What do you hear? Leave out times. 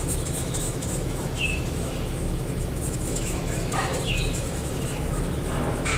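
Paintbrush stroking and dabbing paint onto paper: faint, soft scratching. A few short high chirps sound now and then.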